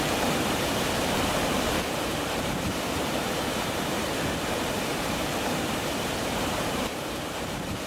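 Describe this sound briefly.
Water pouring over a low concrete weir and running in a shallow channel.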